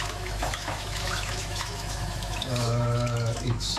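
Tap water running into a kitchen sink while raw chicken pieces are rinsed and handled under it, the stream splashing steadily.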